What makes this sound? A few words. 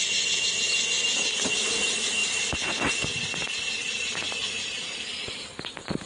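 cicada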